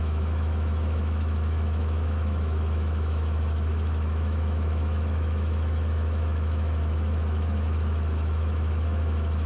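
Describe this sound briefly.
Farm tractor's engine running steadily while pulling a row-crop cultivator through a corn field.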